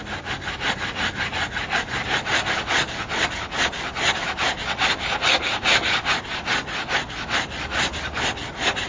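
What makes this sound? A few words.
sandpaper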